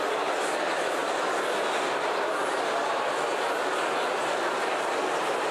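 Crowd of many people talking at once in a large hall, a steady, reverberant babble with no single voice standing out.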